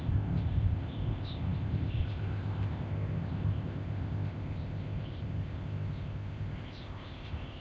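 Steady outdoor low rumble that rises and falls slightly, with faint short high chirps now and then.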